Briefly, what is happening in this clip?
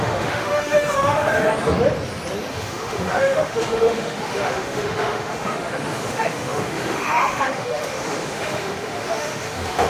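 Several radio-controlled touring cars racing together, their motors making high whines that rise and fall in pitch as the cars accelerate and brake around the track.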